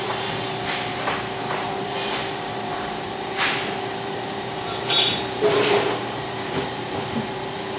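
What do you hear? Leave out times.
Steady hum of workshop machinery.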